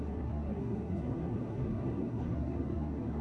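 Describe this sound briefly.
Steady jet engine and airflow noise of an Airbus A340-300 with four CFM56 engines, heard inside the passenger cabin: an even rush with a deep hum and a few faint steady whines.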